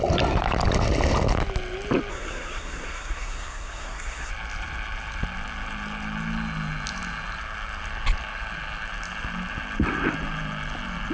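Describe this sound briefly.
Underwater ambience picked up by a camera in its housing.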